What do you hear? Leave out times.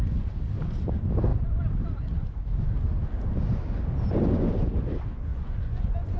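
Wind buffeting a helmet-mounted microphone in a steady low rumble, with a few faint distant voices now and then.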